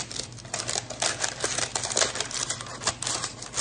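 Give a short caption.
Scissors cutting parchment paper.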